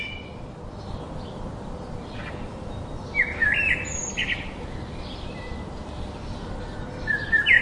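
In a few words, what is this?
songbird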